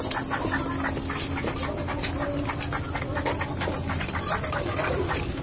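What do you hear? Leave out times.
Close-up eating sounds.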